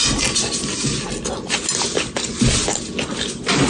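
A person biting into and chewing a soft barbecue slider with coleslaw: wet mouth noises and small clicks. There is a brief low murmur of the voice about two and a half seconds in.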